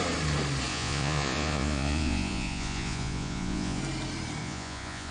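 Mahindra Bolero SUV's diesel engine working through mud, its pitch rising and falling twice as the throttle is opened and eased, then dropping a little quieter near the end.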